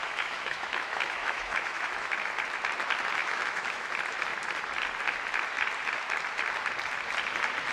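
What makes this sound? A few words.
applause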